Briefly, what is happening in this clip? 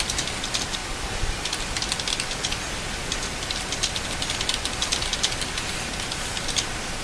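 Typing on a computer keyboard: quick key clicks in uneven runs with short pauses, over a steady hiss.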